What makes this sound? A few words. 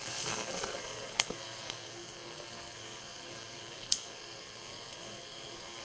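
gunshot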